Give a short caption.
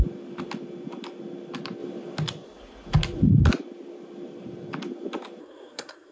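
Buttons of a Casio fx-9750GII graphing calculator being pressed one by one: faint, scattered plastic key clicks.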